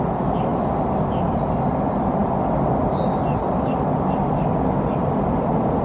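Steady low background noise with faint, scattered bird chirps.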